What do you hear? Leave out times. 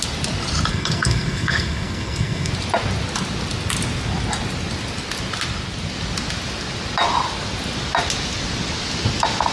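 Rice paddle scooping cooked rice from a rice cooker's metal inner pot. Scattered light clicks and taps come as the paddle knocks against the pot.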